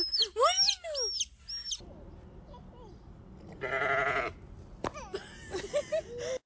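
A chick peeping in quick, high, arching cheeps for about two seconds, then a sheep bleating once with a wavering, quavering tone about three and a half seconds in.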